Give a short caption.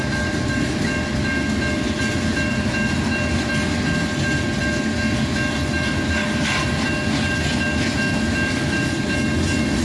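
CN freight train rolling past, a steady low rumble with several thin, steady high-pitched tones held above it and a few faint clicks.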